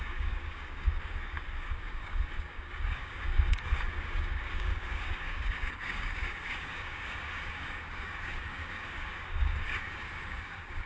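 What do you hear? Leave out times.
Wind buffeting the microphone of a camera on a mountain bike riding fast along a dirt forest road, a gusty rumble over the steady noise of the tyres running on the dirt.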